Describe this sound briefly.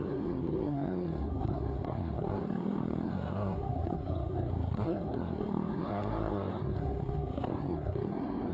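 Racing ATV's engine heard on board under hard riding, its pitch rising and falling constantly with throttle and gear changes.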